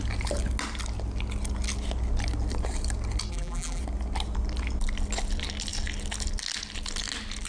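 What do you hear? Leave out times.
Siberian husky chewing raw chicken: wet chewing with frequent crunches and sharp clicks of teeth on the meat, over a steady low hum.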